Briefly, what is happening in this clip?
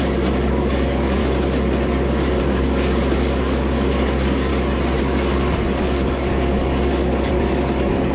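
Yanmar compact tractor's diesel engine running steadily while an antique side-delivery hay rake clatters and rattles behind it, its ground-driven reel and tines turning.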